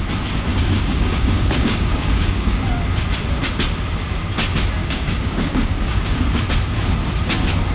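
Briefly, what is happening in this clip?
Passenger train running, heard from inside a carriage: a steady low rumble with irregular sharp clicks from the wheels on the rails.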